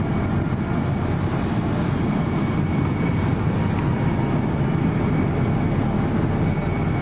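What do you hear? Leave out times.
Airliner cabin noise in flight: the steady low rush of the engines and the airflow over the fuselage, heard inside the cabin.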